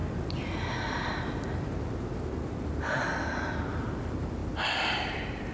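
A person's breathing: three soft breaths, the last and loudest near the end, over faint low room tone.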